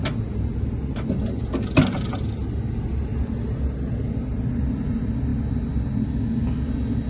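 Several sharp clicks and taps of wires and metal parts being handled inside a rooftop unit's electrical control panel, the loudest about two seconds in. Under them runs a steady low rumble.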